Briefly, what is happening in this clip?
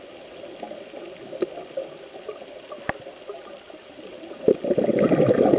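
Scuba diver breathing through a regulator underwater.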